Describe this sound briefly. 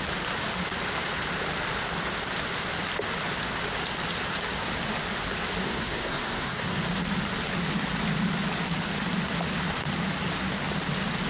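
Steady rain falling, an even hiss with a few sharp drip ticks.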